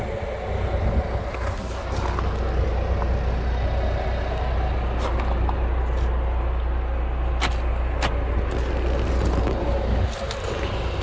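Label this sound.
car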